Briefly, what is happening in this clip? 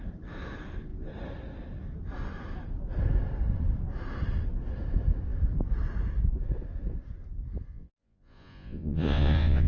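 A trail runner's heavy, labouring breathing and footsteps on a steep rocky climb, with loud surges of breath as he nears the top out of breath.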